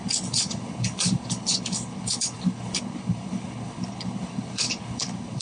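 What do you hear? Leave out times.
Baseball cards being flipped through by hand, each card slid off the stack against the next: a string of irregular, soft, sharp clicks and flicks.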